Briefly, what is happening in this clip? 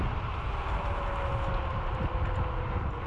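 Wind rushing over the microphone of an electric scooter in motion.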